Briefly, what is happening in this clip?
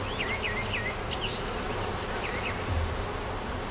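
Honeybees buzzing around an opened nuc hive: a steady hum of the colony and flying bees.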